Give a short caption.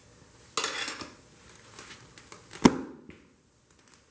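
Steel tire spoons clinking and scraping against a motorcycle wheel rim as a very tight tire bead is levered on in small bites. Irregular clusters of metal clinks.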